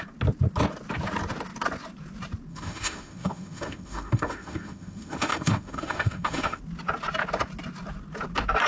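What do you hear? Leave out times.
Hand tools and small metal hardware clinking, tapping and scraping in an irregular string, with a few sharper knocks.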